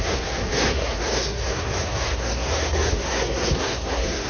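Whiteboard eraser rubbed across a whiteboard in rapid back-and-forth strokes, a repeated dry swishing.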